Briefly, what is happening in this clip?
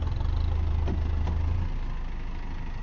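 Mahindra Arjun Novo 605 DI-i 4WD tractor's four-cylinder diesel engine running steadily as the tractor moves through mud.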